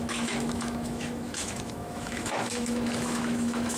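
Crunching and snapping of debris underfoot, a handful of separate sharp cracks and crunches, over a steady low hum.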